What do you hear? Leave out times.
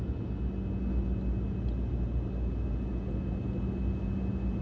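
Steady engine and airflow noise inside an airplane cabin in cruise flight: a constant low drone with a steady hum and a faint high whine running through it.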